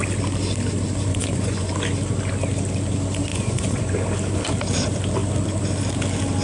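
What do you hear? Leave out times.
Steady low drone of a boat engine, with scattered light knocks and clicks of fishing rods and tackle handled in a small boat.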